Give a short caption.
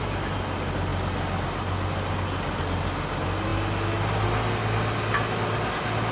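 International 955 tractor's diesel engine running steadily at low revs under the load of its crane lifting a fertiliser bag.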